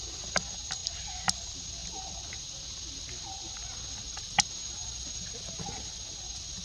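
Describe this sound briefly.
A steady, high-pitched insect chorus.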